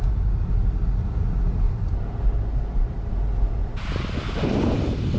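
Low, steady road and tyre rumble inside a moving car's cabin. About three and a half seconds in it cuts to wind gusting over the microphone.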